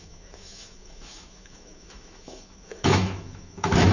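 Microwave oven door being swung shut and latched: two sharp knocks about a second apart, the second the louder.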